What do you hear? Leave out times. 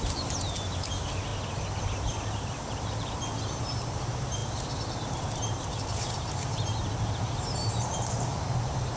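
A dog pushing through tall grass and wildflowers, the stems rustling and crackling in spells, with a few short bird chirps and a steady low hum behind.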